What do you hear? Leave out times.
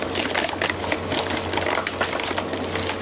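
Crinkling and crackling of a powdered-donut package being handled and opened.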